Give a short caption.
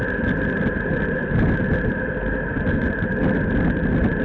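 Road bike ridden at race pace, heard through a camera mounted on the bike: a steady rumble of tyres on asphalt and wind on the microphone, with a steady high hum.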